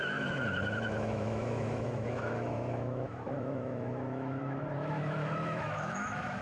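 Car engine revving hard with its tyres squealing on the pavement. There is a high squeal in the first second and another near the end, as the engine's pitch rises and falls.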